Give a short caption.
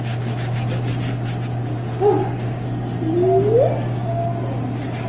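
Cloth rubbing over an inked plexiglass drypoint plate, wiping back the surface ink, as faint repeated strokes over a steady low hum.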